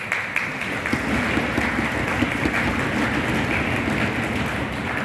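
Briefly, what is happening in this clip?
Audience applauding in a hall: many hands clapping in a loud, dense, steady clatter that starts abruptly.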